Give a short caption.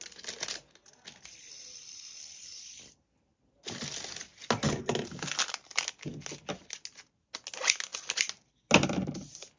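Thin plastic packaging bags crinkling and tearing in irregular bursts as they are handled and pulled open, with a few sharper loud crackles.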